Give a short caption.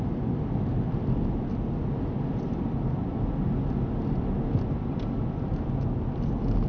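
A car driving along a paved road, heard from inside the cabin: a steady low rumble of engine and tyres at cruising speed.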